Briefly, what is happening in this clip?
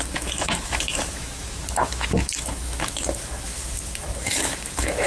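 Close-miked biting and chewing of crisp fried samosa pastry, with irregular crunches and crackles throughout.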